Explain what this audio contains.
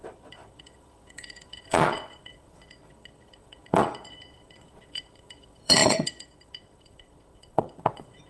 Sound effects > Objects / House appliances
Glasses on counter
Glasses with ice water, clinking, set down on counter.
glass, ice, clink, counter, glasses